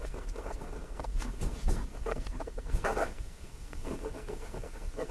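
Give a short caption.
Kanwrite Heritage fountain pen's #6 steel medium nib writing on lined notepad paper: a run of soft, short scratching strokes of cursive handwriting, with brief pauses between words.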